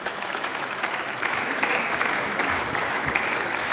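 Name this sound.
applause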